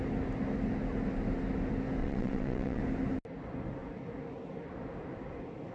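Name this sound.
metro train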